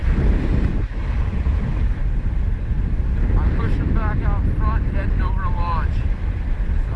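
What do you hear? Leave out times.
Wind rushing over a GoPro microphone on a paraglider in flight: a loud, steady rush of airflow.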